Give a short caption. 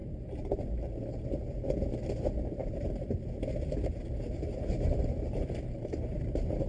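Suzuki XL7's V6 engine pulling under load up a steep, loose rocky hill climb, heard from inside the cabin, with tyres crunching over gravel and short knocks and rattles as the vehicle bumps over rock.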